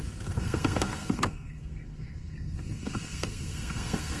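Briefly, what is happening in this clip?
Steady low wind rumble on the microphone with scattered clicks and knocks from the kayak and fishing gear.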